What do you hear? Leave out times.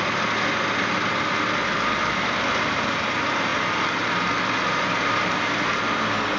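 1989 MECOF CS 88 G bed milling machine running.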